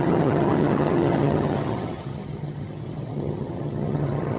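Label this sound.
ocean waves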